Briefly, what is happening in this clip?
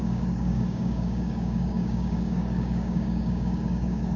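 Airbrush compressor running steadily: a constant low hum with an even hiss of air as the airbrush sprays paint.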